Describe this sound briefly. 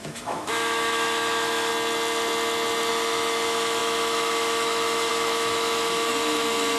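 Several battery-powered tubular shade motors (A-OK, Gaposa, Rollease and Somfy Li-ion roller-shade motors) running together on a bench.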